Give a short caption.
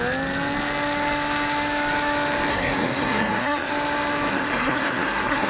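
Electric motor and pusher propeller of a Bixler RC foam plane, heard from on board.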